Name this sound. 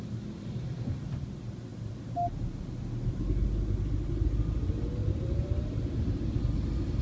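car interior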